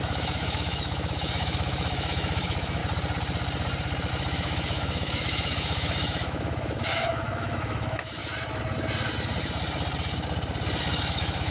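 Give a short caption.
Homemade circular sawmill running, its engine droning steadily while the blade rips lengthwise through a log with a high hissing whine.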